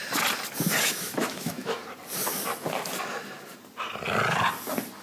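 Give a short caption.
American Staffordshire terrier panting and growling in irregular bursts as it tugs on a rope toy, a play growl rather than aggression.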